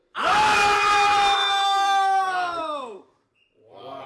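A man's long, very loud high-pitched scream, held on one note for nearly three seconds, then sliding down in pitch as it dies away.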